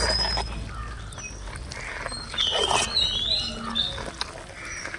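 A metal spatula stirring thick, moist ground coconut into cooked cowpeas in a steel pot, with soft scrapes and knocks. Birds call in the background with short high chirps, the loudest about halfway through.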